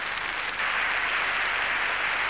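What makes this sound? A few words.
applause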